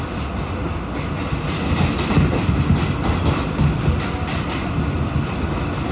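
Alstom R160A New York City Subway car running at speed, heard from inside the car: a steady wheel-on-rail rumble with irregular clacks from the track.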